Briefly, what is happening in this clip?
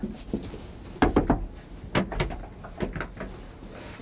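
Light footsteps on a hard floor.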